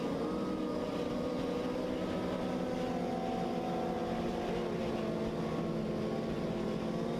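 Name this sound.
motorcycle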